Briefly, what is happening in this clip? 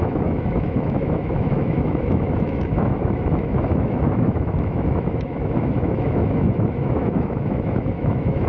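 Steady wind rush buffeting the microphone of a camera riding on a moving bicycle.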